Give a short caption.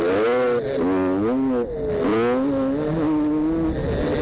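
Gas Gas 250 dirt bike engine heard close up from the rider's helmet, revving up and down repeatedly through throttle and gear changes, with longer stretches held at fairly steady revs.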